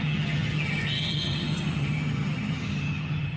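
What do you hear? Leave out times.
A stream's water flowing as a steady rush.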